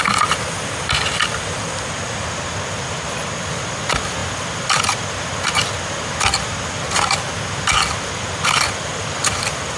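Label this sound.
knocking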